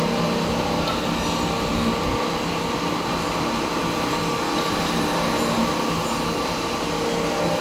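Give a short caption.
Vertical lathe running, its table turning a heavy stack of steel plates: a steady machine hum with a constant low drone from the drive and a few faint ticks.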